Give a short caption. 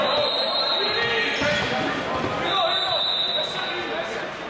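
Indoor volleyball play in a large, echoing gym: a volleyball struck with sharp hits, players' voices calling out during the rally, and short high squeaky tones.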